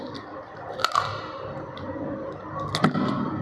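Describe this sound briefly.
Close-up chewing of a mouthful of ayam geprek, smashed crispy fried chicken.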